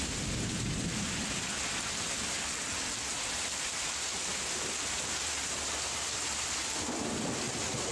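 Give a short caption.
Heavy downpour falling steadily on trees and foliage.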